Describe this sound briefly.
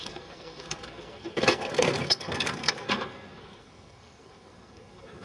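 A refrigerator dragged and scraped across stone paving in three rough bursts, with knocks and clatters as it moves.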